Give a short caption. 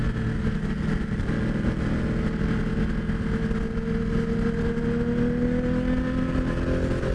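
Ducati 899 Panigale's L-twin engine running at highway speed, with wind rushing past.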